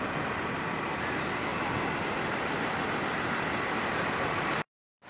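Steady wash of noise from a tractor pushing a boat trailer across beach sand, mixed with surf and wind on the microphone. The sound cuts out briefly near the end.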